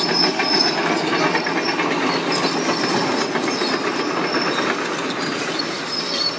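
Demolition excavator at close range: its diesel engine running under a dense, fast metallic clatter with high squeals coming and going. The sound eases off near the end.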